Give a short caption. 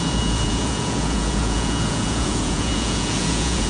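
Gantry CNC milling machine cutting an aluminum frame: a steady high whine of several tones from the running spindle over a constant rushing noise of cutting and coolant.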